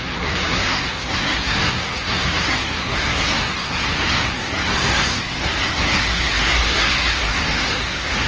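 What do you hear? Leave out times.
Container freight train's wagons rolling past close by.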